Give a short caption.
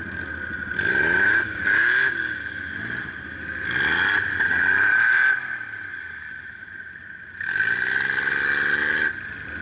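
Dune buggy engine heard from the driver's seat, revving up and falling back again and again as the buggy accelerates and slows.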